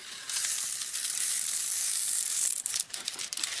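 Clear plastic protective film being peeled up from a diamond-painting canvas's poured-glue layer: a steady ripping crackle lasting about two seconds, then a few crinkles and clicks of the plastic.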